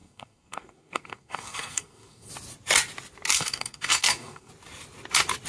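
A striker-fired pistol being handled: a series of sharp clicks and short scraping sounds as its slide and trigger are worked, the loudest clicks around the middle and near the end.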